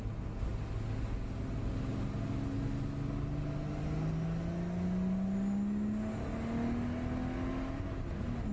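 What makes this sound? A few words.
car engine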